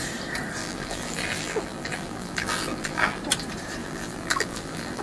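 People eating rice with gravy: chewing with scattered light clicks.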